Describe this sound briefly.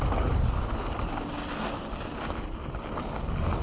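Canyon Torque CF 9 full-suspension mountain bike riding down a dirt flow trail: tyres rolling on the dirt, the bike rattling with many short knocks, and wind rushing over the microphone.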